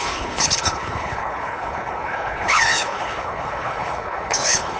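Rubber squeaky dog toys, a yellow rubber chicken and a squeaky duck, squeaking as two boxer dogs bite down on them: a few short squeaks at the start and about a second in, a longer squeak about three seconds in whose pitch rises and falls, and another near the end.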